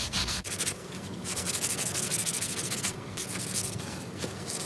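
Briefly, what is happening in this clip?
A cloth rubbing butcher block mineral oil into a bark-covered wooden pipe bowl, oiling the finish.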